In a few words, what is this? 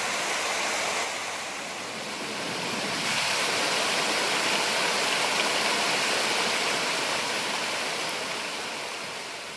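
waterfall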